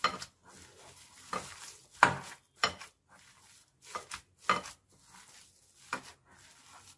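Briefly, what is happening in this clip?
Hand mixing a mash of boiled potato, grated cheese and chopped vegetables in a glass bowl.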